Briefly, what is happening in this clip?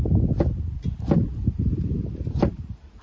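Large kitchen knife chopping a red bell pepper on a wooden cutting board: about seven sharp knocks of the blade striking the board, irregularly spaced.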